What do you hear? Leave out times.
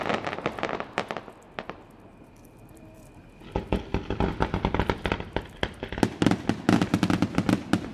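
Aerial fireworks shells bursting.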